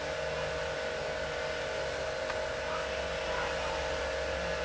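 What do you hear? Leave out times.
A motor running with a steady pitched hum over a low rumble.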